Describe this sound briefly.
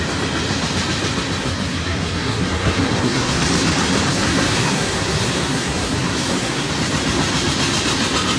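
Loaded freight cars of a Union Pacific rock train rolling past at speed, a steady heavy noise of steel wheels on rail.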